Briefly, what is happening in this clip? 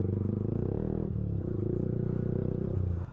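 Single-cylinder motorcycle engine running at low revs with a rapid, even pulse as the bike is ridden over a rough off-road trail.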